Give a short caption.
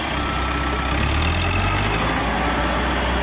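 Caterpillar 434E backhoe loader's diesel engine working under load as the front bucket pushes soil.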